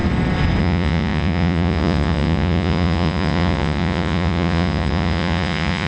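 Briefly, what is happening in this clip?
DJI F550 hexacopter's six electric motors and propellers whining steadily in flight, heard up close from a camera mounted on its frame; the pitch wavers up and down as the throttle changes.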